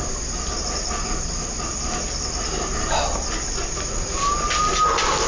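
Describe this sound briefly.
Cord of a swaying cloth hammock creaking where it is tied to a wooden post.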